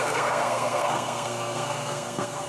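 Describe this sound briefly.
Milling machine spindle running at 650 RPM as a freshly sharpened half-inch twist drill cuts into aluminum plate.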